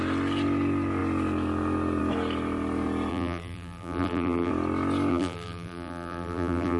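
Motorcycle engine revving under load in low gear as the bike forces through tall grass. The revs swell and ease, dropping briefly twice (about half-way and again a couple of seconds later) before picking back up.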